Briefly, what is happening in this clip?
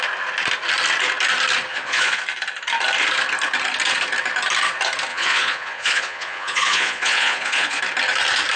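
Many marbles rolling and clattering through a plastic marble run. A continuous rattle along the tracks and funnel bowls is broken by frequent sharp clicks as marbles drop and strike the plastic pieces.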